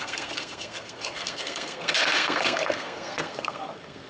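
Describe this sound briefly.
Bonzini foosball table in fast play: a dense run of clacks and knocks of the ball, figures and rods, with a few much louder bangs from hard shots spread through.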